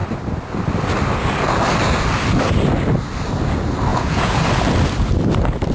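Snowboard sliding and turning through fresh powder, a steady rushing hiss that swells about half a second in, mixed with wind noise on the microphone as the rider picks up speed. A few short knocks come through near the end.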